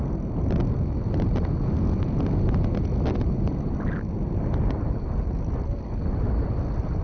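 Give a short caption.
Strong wind buffeting the microphone, over the running motor of a scale SNCAN Stampe SV.4B model biplane as it taxis and takes off.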